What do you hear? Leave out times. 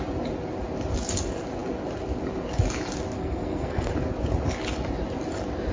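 Close-up eating sounds: biting into a shrimp egg roll and chewing it.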